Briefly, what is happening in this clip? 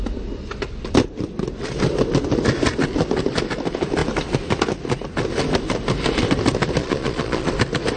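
Skateboard rolling on pavement.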